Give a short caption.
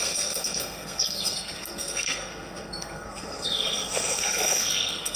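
Small birds chirping and fluttering, with scattered sharp clicks, from a CatTV bird video played through an Amazon Echo Show's speaker.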